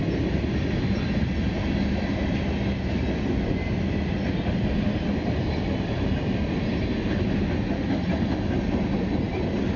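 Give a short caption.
Freight cars (covered hoppers and tank cars) rolling past at speed: a steady, loud rumble and rattle of steel wheels on the rails.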